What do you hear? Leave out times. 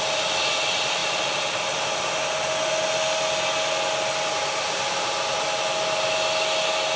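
Steady hiss of a mist coolant sprayer blowing onto a carbide end mill while a CNC mill runs a roughing pass, with a whine from the cut that fades in and out.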